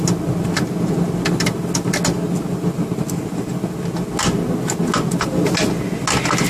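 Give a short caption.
Scattered sharp clicks and light rattles of a braided cable bundle and plastic connectors being handled and plugged in on a microserver's motherboard tray. They come in small clusters over a steady low hum.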